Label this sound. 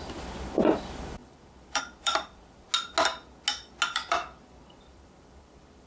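spoon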